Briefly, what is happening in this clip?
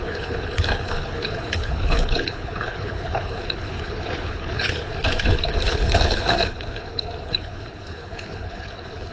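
Bicycle on the move: drivetrain and freewheel ticking.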